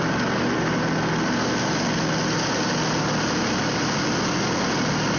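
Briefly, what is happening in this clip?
Dixie Chopper zero-turn mower running steadily with its blades spinning as it drives through and chops up a thick layer of dry fallen leaves. The sound is a loud, unbroken engine and blade noise with a faint high whine over it.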